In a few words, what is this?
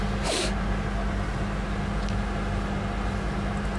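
room tone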